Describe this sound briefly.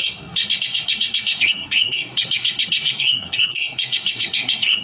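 Caged long-tailed shrike singing runs of rapid, sharp, loud chirps with short pauses between runs, mimicking the chirping of a sparrow.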